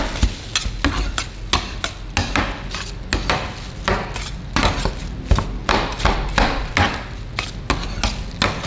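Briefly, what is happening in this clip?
Two steel spatulas rapidly chopping and tapping on a frozen steel cold plate, breaking up and mixing ice cream with chocolate pieces.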